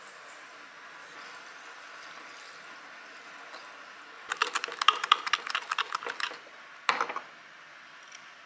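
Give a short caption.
A metal spoon stirring thick chili sauce in a glass mug.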